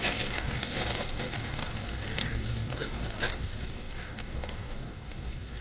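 Wood fire in a havan fire pit crackling and hissing, with a few scattered sharp pops.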